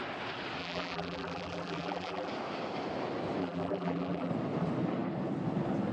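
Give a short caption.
Aircraft in flight.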